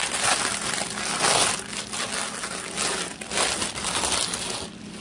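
Clear plastic packaging crinkling as hands press and handle it, in irregular rustles, the loudest about one and a half seconds in; it dies down near the end.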